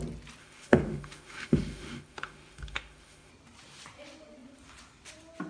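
Four sharp knocks with a dull thud in the first three seconds as an aluminium pot and its ladle are handled on a stone counter. Near the end, a steady rush of running water starts.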